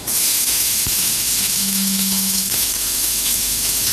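Chopped onion dropped into hot oil in a frying pan, setting off a sudden, loud, steady sizzle that starts just after the beginning and keeps going. A single sharp click sounds about a second in.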